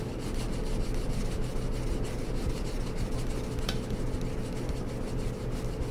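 Emery nail file rubbed steadily back and forth on a small metal Glock trigger part, a faint scratchy rubbing as the stamped steel surface is polished smooth on one of the file's finer grits.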